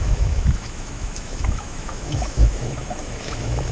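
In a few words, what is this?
wind and water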